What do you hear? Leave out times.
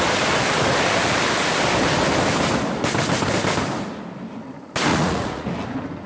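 Antique Ligurian mortaletti, a chain of small black-powder ground mortars, firing in rapid succession.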